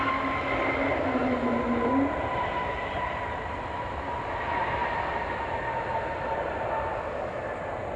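Jet airliner engines, a steady roar with a high whine that falls slowly in pitch.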